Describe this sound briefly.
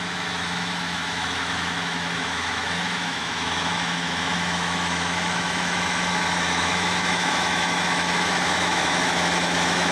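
Tractor diesel engine running steadily under load while driving a rear rotary tiller through field soil.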